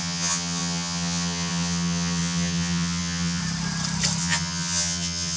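An engine running steadily with a low hum, its pitch drifting slightly, and a few faint crackles of dry leaves.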